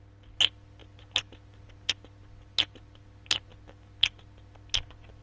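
A person beatboxing with sharp mouth clicks in a steady beat, about one every three-quarters of a second, with fainter ticks in between.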